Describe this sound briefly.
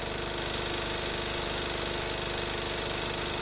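1994 Lister Petter AD1 single-cylinder, air-cooled diesel generator running steadily at its 3000 rpm governed speed.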